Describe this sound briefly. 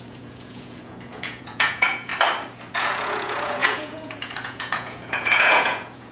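Homemade dominoes toppling in a chain reaction: a rapid clatter of tiles knocking into one another, swelling into louder dense rattles a few times as bigger sections fall.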